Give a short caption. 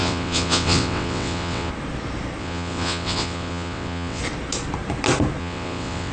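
Plastic Lego bricks clicking as they are pressed onto a model car: scattered sharp clicks.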